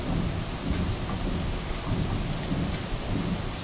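Steady background hiss with a low, uneven rumble underneath, and no speech.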